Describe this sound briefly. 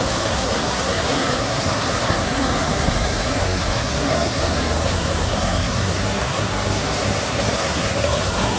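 Mountain waterfall cascading over boulders: a loud, steady rumble of rushing water.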